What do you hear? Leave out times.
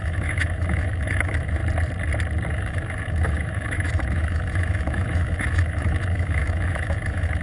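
Steady rush and low rumble of wind and road noise on a bicycle-mounted GoPro camera during a fast downhill descent on asphalt, with scattered faint ticks.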